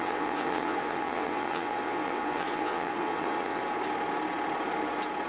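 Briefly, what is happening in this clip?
8mm film projector running, a steady mechanical whir with a constant hum tone, and faint ticks scattered through it.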